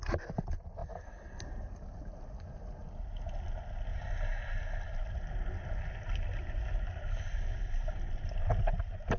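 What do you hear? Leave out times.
Underwater rumble and sloshing of water around a handheld camera as a snorkeler swims.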